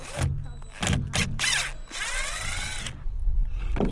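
Cordless drill driving screws into old weathered wood: a few short runs, then a longer run about two seconds in.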